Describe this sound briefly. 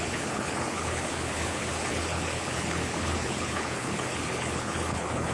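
Steady rushing and splashing of water from a fire truck's hose washing down a flooded concrete courtyard, with the low, steady hum of the fire truck's engine running underneath.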